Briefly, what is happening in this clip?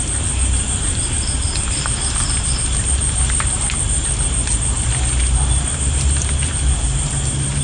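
Crickets trilling steadily and faintly in a high, even pulse, over a low rumble.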